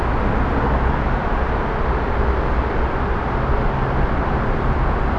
viadukt Vodole, Slovenia - under traffic
highway traffic from above, below long concrete viaduct
Malečnik, Slovenia, 16 August 2013